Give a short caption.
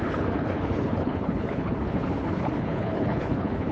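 A cargo ship's engine drones steadily as it passes, under a rushing noise of wind on the microphone and water.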